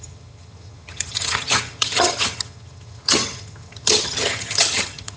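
Thick green slime packed with small foam beads being squished and pressed by hand, giving off irregular sharp pops and crackles from about half a second in, a few of them much louder than the rest.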